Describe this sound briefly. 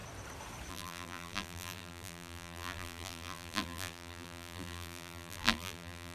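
Cast net being shaken out into a plastic crate of water: water dripping and splashing, with irregular sharp splashes and taps as freshly caught prawns flick about in the crate.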